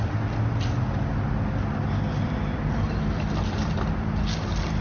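HG P407 1/10 scale RC crawler's electric motor and gears whining steadily as it crawls over grass and leaf litter, with a few short crackles from leaves and twigs, about a second in and again near the end.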